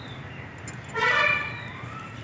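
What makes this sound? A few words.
bird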